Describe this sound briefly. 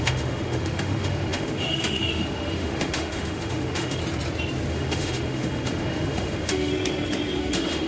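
Metal spatulas scraping and tapping on the steel cold plate of a roll ice cream machine as the ice cream base is spread flat. Under them runs a steady low hum and street traffic noise, with a few short high beeps.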